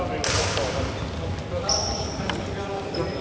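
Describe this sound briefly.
Indoor basketball game on a wooden court in an echoing hall.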